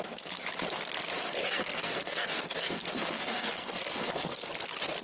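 Brown paper wrapping and cardboard crinkling and rustling in irregular bursts as a potted plant is lifted out of a shipping box.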